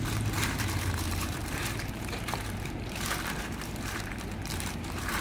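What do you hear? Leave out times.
Chicken pieces being tossed by a gloved hand in crispy-fry flour in a steel bowl: irregular soft rustling, crinkling and squishing.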